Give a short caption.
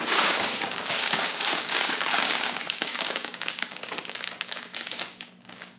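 Plastic grocery packaging and a paper grocery bag rustling and crinkling in bursts as items are pulled out and handled, with short pauses between. A faint steady low hum runs underneath.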